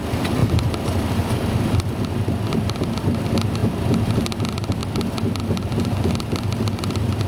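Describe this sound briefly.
Boeing 737 flight-deck noise during the landing roll.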